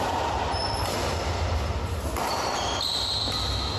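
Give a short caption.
Badminton rally: rackets striking the shuttlecock again and again, with the players' shoes squeaking on the court floor, echoing in a large hall over a steady low hum.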